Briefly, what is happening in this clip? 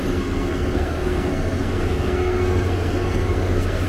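A steady low engine hum with a constant pitch, running without a break or change in loudness.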